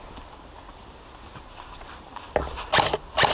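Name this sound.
airsoft gun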